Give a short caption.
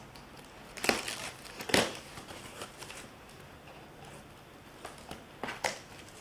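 Cardboard shipping box being cut open with scissors and its flaps pulled back: crinkling and scraping of cardboard and packing tape, broken by a few sharp, louder rips or snips.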